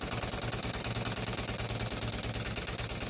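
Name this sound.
impact wrench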